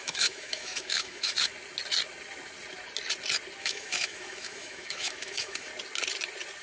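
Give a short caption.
Small steel pick scraping and prying packed dirt and grit out of a crack in bedrock, crevicing a boil hole for gold: irregular sharp scrapes and clicks of metal on rock.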